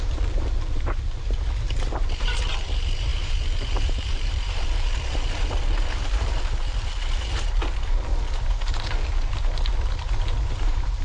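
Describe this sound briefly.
Steady low wind rumble buffeting the microphone.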